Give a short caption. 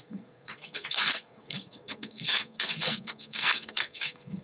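Backing liners being peeled off strips of double-sided score tape on chipboard: a series of short, sharp peeling rips.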